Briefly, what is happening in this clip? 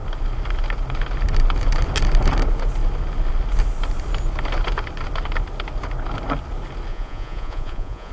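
A vehicle driving.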